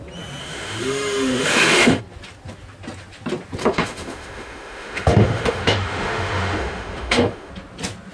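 Cordless drill spinning under load into a plywood board: a whine that rises and wavers in pitch for about a second and a half, stopping sharply about one and a half seconds in. This is followed by a few sharp knocks of wood and tools being handled on the saw table, the loudest about halfway through.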